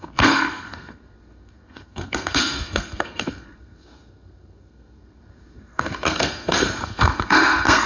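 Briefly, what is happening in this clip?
Clear plastic Blu-ray case being handled, opened and closed.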